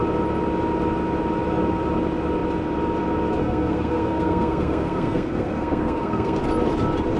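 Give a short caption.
Tractor engine running steadily while raking hay: an even drone with several held tones over it.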